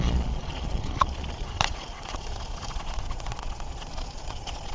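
Wind buffeting the GoPro's microphone, mixed with road and tyre rumble from a 2016 Marin Lombard gravel bike rolling along pavement at riding speed. Scattered small clicks and rattles run through it, with one sharper click just under two seconds in.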